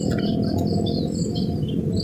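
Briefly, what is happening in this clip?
Outdoor ambience of scattered short, high-pitched chirps from birds and insects over a steady low hum.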